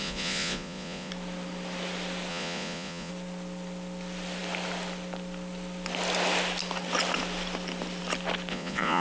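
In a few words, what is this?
chewing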